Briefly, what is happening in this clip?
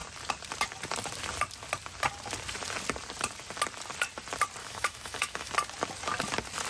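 Knife being batoned through small pieces of firewood.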